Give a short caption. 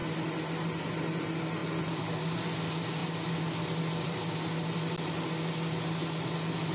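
A Philips mixer-grinder's motor running steadily at speed with an even hum, blending a mango milkshake in its jar.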